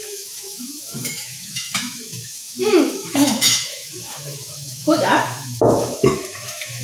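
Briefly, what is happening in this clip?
Meat sizzling on a tabletop raclette grill plate, with chopsticks and cutlery clicking against the grill and plates.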